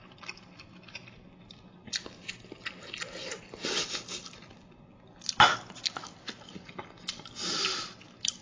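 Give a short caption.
Close-miked chewing and wet mouth sounds of a person eating soft steamed egg mixed with rice, with a few sharp clicks of a spoon against the earthenware pot.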